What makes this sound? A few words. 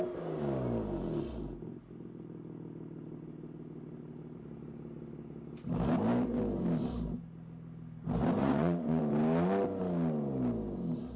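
car exhaust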